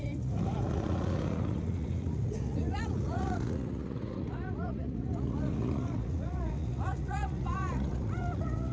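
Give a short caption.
ATV engines running and revving through mud, the nearest one carrying the camera.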